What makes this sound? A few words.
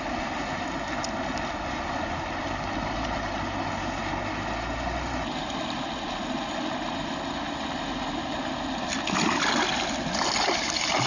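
fish splash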